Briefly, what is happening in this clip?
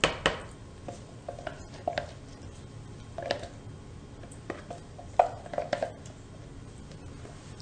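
Cold-process soap batter being hand-stirred with a spatula in a plastic mixing bucket after fragrance oil has gone in.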